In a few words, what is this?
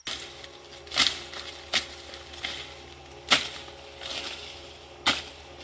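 chopping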